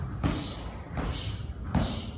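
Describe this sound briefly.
Gloved punches and kicks landing on hand-held striking pads (focus mitts and a kick shield).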